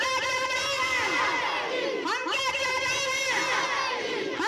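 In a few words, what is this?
shouting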